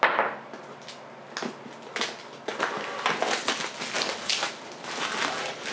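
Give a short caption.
Clear plastic shrink-wrap crinkling and tearing as it is pulled off a cardboard box, with scattered taps and knocks of the box being handled.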